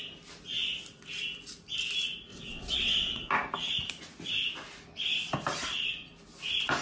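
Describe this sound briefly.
Kitchen knife slicing a tomato on a wooden cutting board.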